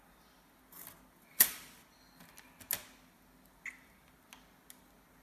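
Hard plastic clicks and knocks from a laptop's case being handled: one sharp click about one and a half seconds in, the loudest, then a second click about a second later and a few lighter ticks.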